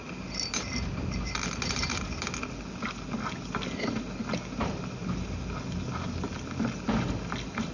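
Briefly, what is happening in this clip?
Small metal spoon scraping and clicking against the inside of a miniature steel wok, spreading oil.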